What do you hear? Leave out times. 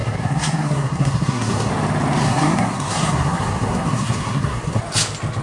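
Motorcycle engine running as the bike rides in at low speed.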